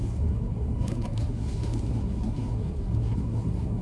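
Steady low hum of a parked car with its engine running, heard from inside the cabin, with a few faint rustles of a paper napkin.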